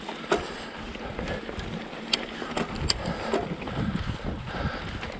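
Wind buffeting the microphone of a camera on a mountain bike rolling down a dirt trail, with tyre noise on the dirt and a few sharp clicks and rattles from the bike.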